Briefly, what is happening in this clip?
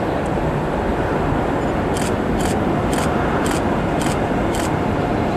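Steady low rumble of railway station background noise.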